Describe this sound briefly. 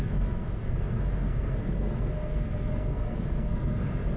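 Car driving along a paved road, heard from inside the cabin: a steady low rumble of engine and tyres, with a faint whine that drifts slowly up and down in pitch.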